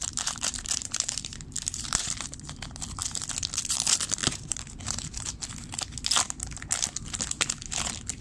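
Foil wrapper of a 2007 Upper Deck football card pack crinkling and tearing as it is ripped open by hand, an irregular run of crackles that dies away near the end as the cards come out.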